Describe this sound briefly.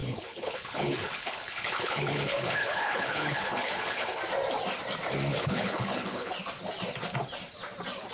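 Chickens clucking among other farmyard animal calls, likely the pigs in the pen, with scattered knocks and clatter as buckets of feed are tipped into a concrete pig pen.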